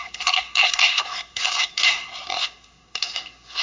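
Metal spoon scraping and clinking inside a tin can, working thick condensed cream of mushroom soup out into an enamel bowl. A quick run of ringing scrapes and knocks breaks off about two and a half seconds in, then a few more follow near the end.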